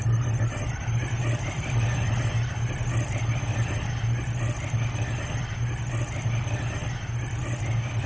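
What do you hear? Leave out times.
A few short clicks.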